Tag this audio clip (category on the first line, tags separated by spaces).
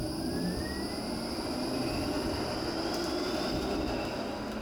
Sound effects > Vehicles
tram transportation vehicle